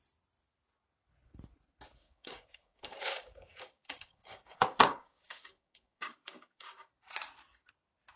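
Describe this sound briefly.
Irregular handling noise as the plastic-cased electric wall clock is moved about on a stone countertop: short rustles, scrapes and clicks.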